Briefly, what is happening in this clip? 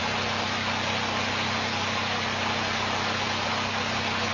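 Motor of a spinning LED fan clock spinning up.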